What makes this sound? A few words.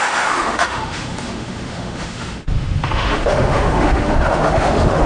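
skateboard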